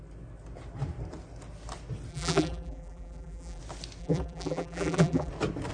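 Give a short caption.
Rustling, scraping and light clicking of a fabric mesh bug screen being handled and hung up close to the microphone, with a few louder scrapes spread through.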